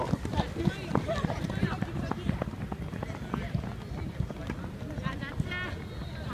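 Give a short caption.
Soccer players shouting calls to one another across the pitch during play, in short bursts, with scattered knocks of kicks or footsteps over a steady low rumble.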